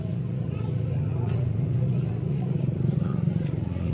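A steady low motor hum, running evenly throughout, with voices faintly in the background.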